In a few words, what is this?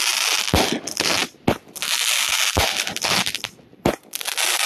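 fireworks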